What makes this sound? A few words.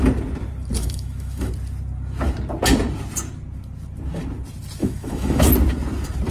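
IBC tank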